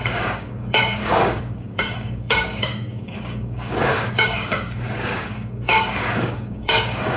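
Spoon knocking and scraping against a ceramic mixing bowl while stirring dressing through macaroni salad: a sharp clack about once a second, with a soft mixing sound between.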